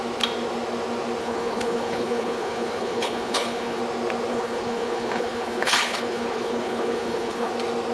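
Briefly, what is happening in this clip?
Workshop sounds: a few sharp snips and handling clicks.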